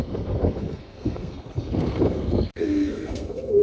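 Domestic pigeon cooing in low, steady notes, starting just after a sudden break about three-quarters of the way in. Before the break there is a rough, muffled rumbling noise.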